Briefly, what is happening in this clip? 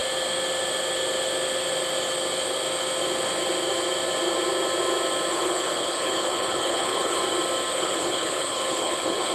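3-tonne welding positioner's electric drive motor and gearbox running as the table tilts.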